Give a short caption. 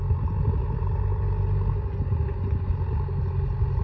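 A heavy diesel engine running steadily.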